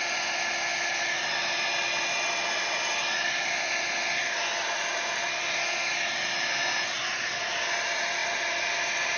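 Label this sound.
heat gun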